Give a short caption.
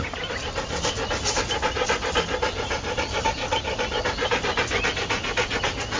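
An African wild dog panting in a rapid, even rhythm.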